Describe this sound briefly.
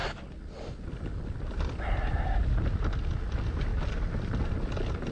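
Wind buffeting the camera microphone, over tyres rolling on a leaf-covered dirt trail, as an electric mountain bike rides along.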